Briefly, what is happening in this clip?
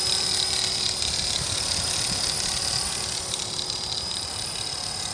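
Accurate 400 RC helicopter flying, its motor and rotor giving a steady high-pitched whine with several tones. It swells and fades in level as the helicopter moves about and grows fainter overall as it flies higher. The helicopter is running with an abnormal noise and vibration left from a crash.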